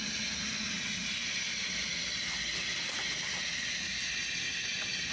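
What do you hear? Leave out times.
HO scale model streetcar running along the track: a steady faint hiss and low hum from its small electric motor and wheels on the rails, with a few light clicks.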